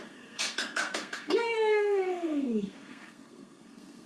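About five quick, sharp hand claps within a second, then a woman's voice calling out one long note that leaps up and slides down in pitch.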